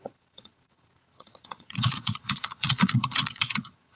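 Computer keyboard typing: a quick run of faint keystrokes starting about one and a half seconds in.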